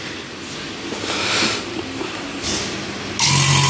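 Electric refrigerant vacuum pump switched on about three and a half seconds in, starting at once into a steady running hum with a hiss. It is beginning to pull a vacuum on a car's air-conditioning system after a leaking low-pressure pipe was welded. Before it starts there is only faint handling noise.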